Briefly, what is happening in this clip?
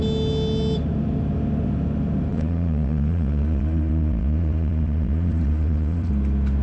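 Diesel excavator engine running steadily, heard from inside the cab, its note rising and falling as the hydraulics take load while the boom and thumb work.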